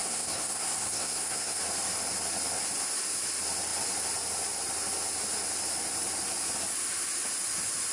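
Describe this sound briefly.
Steady loud hiss of steam escaping from an Aster BR 52 live-steam model locomotive under pressure during its first steaming.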